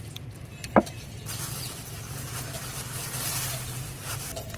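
A steady low hum, with one sharp knock about a second in.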